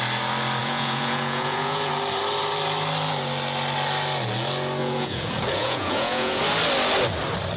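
Mud truck's engine at full throttle, its pitch held high and steady, dipping briefly about four seconds in and then revving up again. A loud rushing hiss for about a second near the end.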